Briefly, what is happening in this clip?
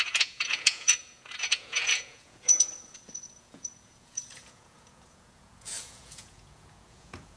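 Metal engine parts clinking and tapping as a main bearing cap and its bolts are handled and set onto the crankshaft in a Mopar big-block engine block.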